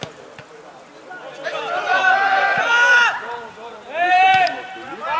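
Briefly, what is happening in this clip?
Voices shouting and calling out across a football pitch during play, in short separate shouts, with a few short sharp knocks among them, such as a ball being kicked.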